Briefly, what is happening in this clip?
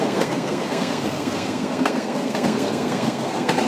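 Autorack cars of a CSX freight train rolling past close by: a steady rumble of steel wheels on rail, with clicking as the wheels cross rail joints and a faint wheel squeal.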